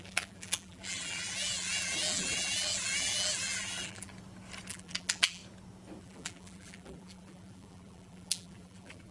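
Wind-up radio's hand-crank dynamo being wound: a whirring gear-train sound whose pitch wavers with the turning speed, lasting about three seconds. Plastic clicks from unfolding and folding the crank handle come before and after it.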